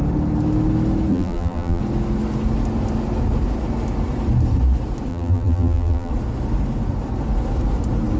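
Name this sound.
car engine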